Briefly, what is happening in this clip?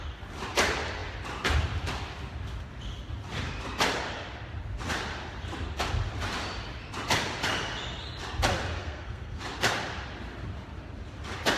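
A squash ball being hit back and forth.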